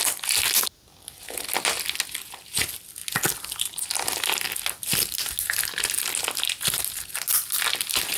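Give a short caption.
Clear mint slime full of small air bubbles being squeezed, folded and stretched by hand, giving a dense, irregular crackle of tiny clicks and pops in surges.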